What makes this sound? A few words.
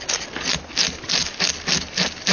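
fish scaling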